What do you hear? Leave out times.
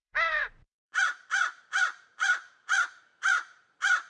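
Crows cawing.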